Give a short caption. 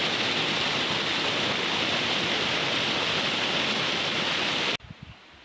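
White water of a mountain torrent cascading into a pool: a loud, steady rush of water.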